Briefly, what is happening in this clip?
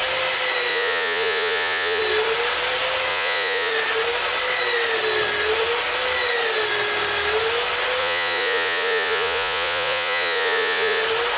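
A hand file rasping back and forth across a wooden knife handle in quick, even strokes.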